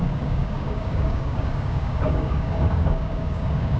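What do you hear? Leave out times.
Steady low rumble inside a carriage of the Sunrise Izumo sleeper train, a JR 285 series electric multiple unit, with a faint steady whine above it.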